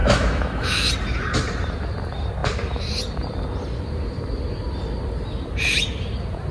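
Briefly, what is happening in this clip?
Azure-winged magpies calling harshly.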